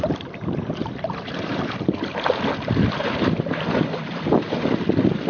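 Water splashing and sloshing in irregular strokes as a person wades through knee-deep river water.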